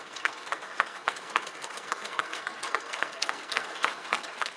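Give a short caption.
Audience applauding, with many individual claps standing out.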